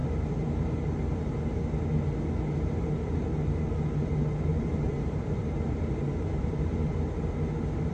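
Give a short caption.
Kukje AF350 tractor engine running steadily at idle.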